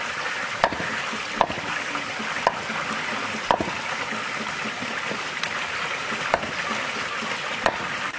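A heavy knife chopping raw turkey meat on a chopping block: six sharp chops at uneven intervals, over a steady background hiss.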